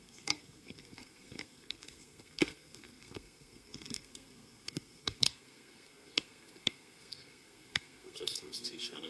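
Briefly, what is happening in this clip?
Golf driver striking a ball off the tee.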